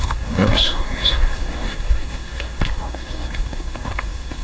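Half-built hollow wooden guitar body being lifted and turned over by hand: soft rubbing and bumping against hands and bench, with one sharp knock about three seconds in, over a low steady hum.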